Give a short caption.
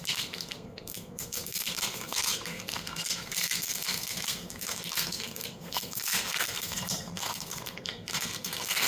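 Plastic wrapper of a Magic: The Gathering Collector Booster pack crinkling irregularly as it is handled and opened.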